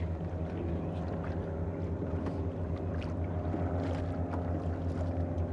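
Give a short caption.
A boat's motor running steadily at an even pitch, with wind and water noise around it.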